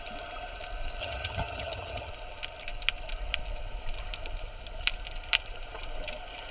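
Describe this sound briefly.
Underwater sound picked up by a Yi action camera held below the surface over a reef: a steady hum with many scattered faint clicks and crackles.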